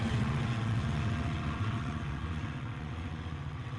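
Metrolink diesel locomotive engine running under load, a steady low drone with rail noise, fading gradually as the train pulls away.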